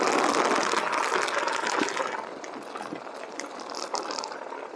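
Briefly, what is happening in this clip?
Wind and road noise rushing over the microphone of an action camera on a moving bike, with a light mechanical rattle.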